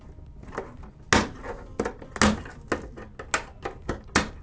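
Plastic snap clips of an Xbox One S bottom cover popping loose as a metal pry tool works along the front edge: a string of sharp clicks and snaps, about five loud ones among fainter ticks.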